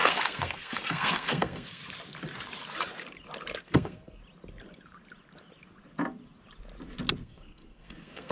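Splashing and dripping water as a fish-laden landing net is lifted out of the lake, then a few scattered knocks as the net and fish are handled on the kayak.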